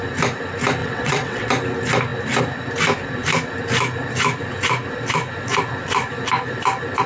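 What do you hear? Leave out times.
Kitchen knife shredding cabbage on a cutting board.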